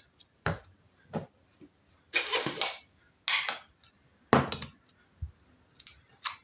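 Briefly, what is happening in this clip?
Slime being squeezed and worked by hand: irregular sticky clicks and pops.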